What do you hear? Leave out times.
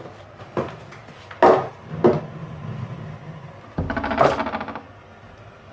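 A series of irregular sharp knocks and clicks, about half a dozen.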